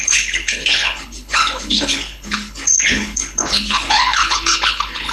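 Budgerigar chattering: a quick, unbroken run of chirps, clicks and warbled squeaks that glide up and down in pitch.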